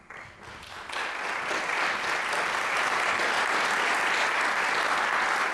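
Audience applauding: a few scattered claps at first, swelling within about two seconds into full, steady applause.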